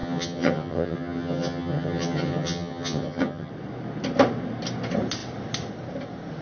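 Scattered light clicks and knocks of objects being handled and set down, at irregular intervals, over a steady low hum.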